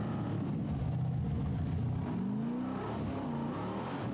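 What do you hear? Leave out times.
Big-block V8 engine of a custom rock-crawling truck on Rockwell axles, revved hard again and again as it climbs a rocky trail: loud throughout.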